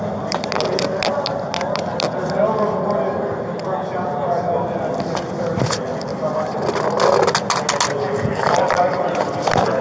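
Clicks, knocks and scrapes of a body-worn camera jostling against a police officer's gear as he moves on hard paving, in two clusters: one in the first couple of seconds and one near the end. Indistinct voices run underneath.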